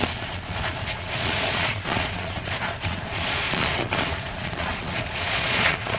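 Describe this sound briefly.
A foam-soaked sponge squeezed in soapy water.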